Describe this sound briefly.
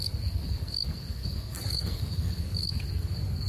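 Insects trilling steadily in grass, a high-pitched buzz with faint regular pulses, over a steady low rumble.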